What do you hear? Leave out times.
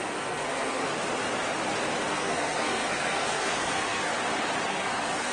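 Claas Lexion 740TT combine harvesting corn: a steady, even rushing noise of the machine and crop.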